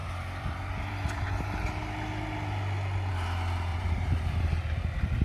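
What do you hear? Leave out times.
New Holland TT4.75 tractor's diesel engine working under load while plowing, running steadily with small shifts in pitch.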